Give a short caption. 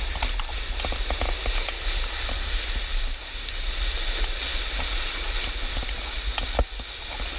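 Volcano board sliding fast over loose volcanic cinder, a steady rushing hiss mixed with wind buffeting the microphone. A few sharp ticks are heard as stones strike.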